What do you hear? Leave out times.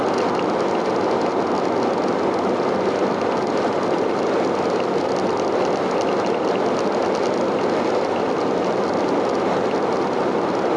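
Steady road noise inside a car's cabin at motorway speed: the even rush of tyres and wind with the engine's drone beneath, never changing.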